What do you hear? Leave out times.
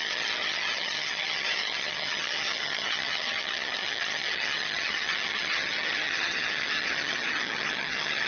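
Band sawmill running, its blade ripping lengthwise through a teak log, a steady, even machine noise.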